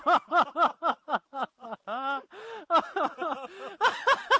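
A person laughing in quick, rhythmic ha-ha bursts, about four a second. A couple of breathy gasps come a little after two seconds in.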